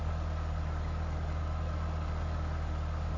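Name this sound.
engine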